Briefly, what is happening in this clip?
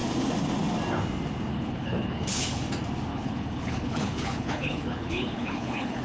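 Outdoor street ambience: a steady low rumble of vehicle traffic with voices in the background.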